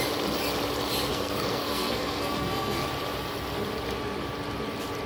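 Palak chicken curry simmering in a steel pan on the stove, a steady hiss with faint crackling, over a steady hum.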